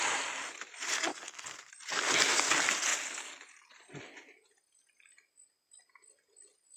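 Dry leaf litter rustling and crackling as the shot rat is grabbed and lifted out of it: two long stretches of rustling, the second about two seconds in and the loudest, then only faint scattered rustles.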